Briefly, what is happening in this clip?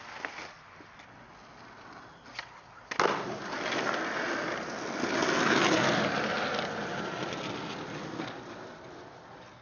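Skateboard on concrete.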